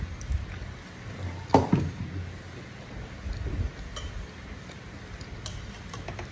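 Fingers scraping and tapping a ceramic plate while scooping up rice and sauce by hand, with scattered small clinks and one sharper knock about one and a half seconds in.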